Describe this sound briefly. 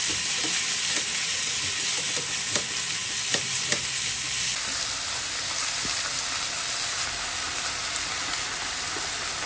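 Minced meat and chopped onion sizzling steadily in a nonstick frying pan as they are stir-fried and broken up, with scraping from the utensils.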